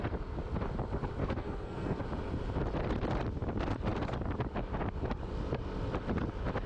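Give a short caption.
Heavy wind rushing over the microphone of a motorcycle in motion, with the bike's engine note running steadily underneath and drifting slightly in pitch.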